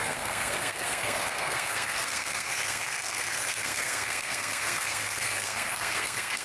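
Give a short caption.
Large football stadium crowd applauding steadily.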